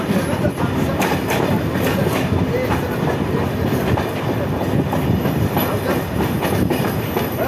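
Passenger train running, heard from aboard: a steady rumble of wheels on rail with irregular clicks as the wheels cross rail joints.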